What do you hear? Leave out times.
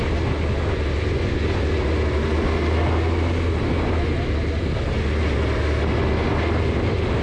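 Car interior noise while driving: a steady low drone of engine and tyre/road noise in the cabin.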